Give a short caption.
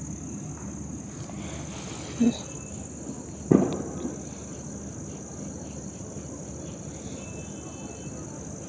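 Steady high-pitched chirring of night insects, with two short louder sounds.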